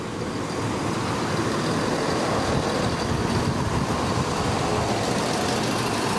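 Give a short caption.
Chiltern Railways diesel multiple units running through a station: a steady, loud mix of diesel engine noise and wheels on rails.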